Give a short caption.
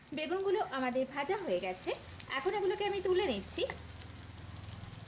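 Whole slit eggplants, rubbed with salt and turmeric, sizzling as they fry in mustard oil in a nonstick pan. The sizzle is loud and steady.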